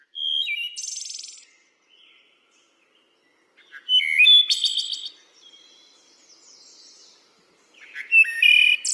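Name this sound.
songbird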